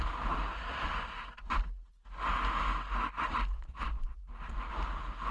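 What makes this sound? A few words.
snow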